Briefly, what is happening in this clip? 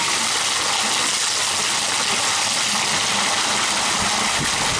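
Garden waterfall pouring from a rock into a shallow pond: a steady, unbroken rush and splash of falling water.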